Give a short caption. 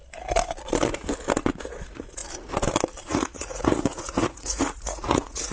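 Hard ice cubes being bitten and crunched between the teeth close to a clip-on microphone: a dense, continuous run of sharp cracks and crackles, with ice cubes clinking and scraping as they are picked from a silicone mould.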